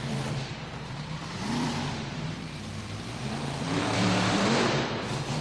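Monster truck's supercharged V8 engine revving hard in bursts, its pitch climbing about one and a half seconds in and again around three and a half to four and a half seconds in, loudest near four and a half seconds in as the truck drives up onto crushed cars.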